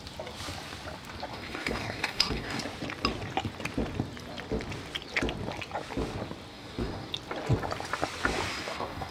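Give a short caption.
Chickens peeping.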